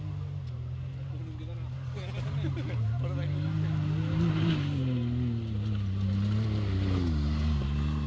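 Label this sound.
car engine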